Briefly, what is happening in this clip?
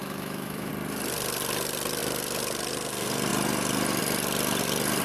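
Engine of a tracked amphibious all-terrain vehicle running steadily as it drives across a bog.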